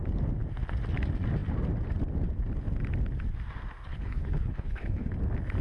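Mountain bike rattling down a rough, rocky singletrack: wind rumbles on the camera's microphone, with frequent knocks and clatter from the bike and tyres over stones. It eases briefly about three and a half seconds in.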